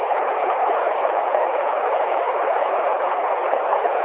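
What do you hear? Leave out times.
Small stream rushing steadily over rocks: an even, unchanging rush of water with no separate splashes or other events.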